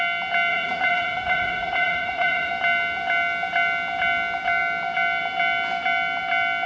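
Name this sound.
crossing bell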